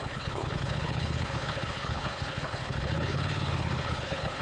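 Ducati motorcycle's V-twin engine running at low speed as the bike rolls slowly. It swells louder twice, about a second in and again about three seconds in.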